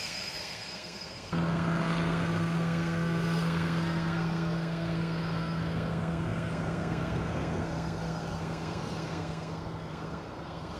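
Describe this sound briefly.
Embraer A-29 Super Tucano's turboprop engine and propeller running at takeoff power, a steady drone with a strong low hum.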